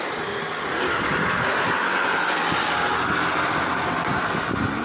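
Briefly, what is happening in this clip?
Land Rover Discovery pulling a small box trailer up a soft sand track, its engine under load and heard from outside behind a steady hiss.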